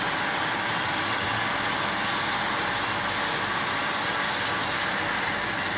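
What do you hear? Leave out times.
Model trains running on the layout: a steady, even rolling and running noise with no distinct clicks or rhythm.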